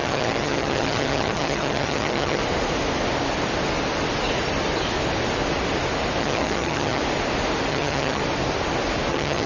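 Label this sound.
stream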